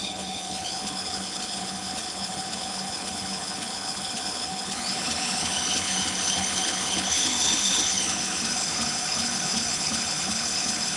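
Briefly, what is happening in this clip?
Shop-built 2x48-inch belt grinder, set up with a small contact wheel, starting up and running on its electric motor.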